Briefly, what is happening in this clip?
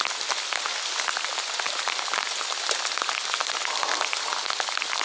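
Heavy rain falling on a lake's water surface: a steady hiss with many sharp raindrop ticks throughout.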